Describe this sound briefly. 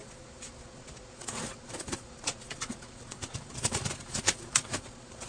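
Plastic parts and covers of a partly disassembled laser printer being handled.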